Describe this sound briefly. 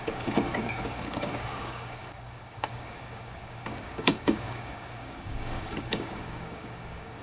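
Intel stock CPU cooler being fitted onto a motherboard: scattered sharp plastic clicks and knocks as the heatsink is seated and its push-pin fasteners are pressed and snapped into the board's mounting holes, a few in quick clusters.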